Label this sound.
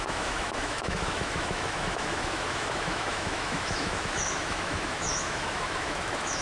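knife chopping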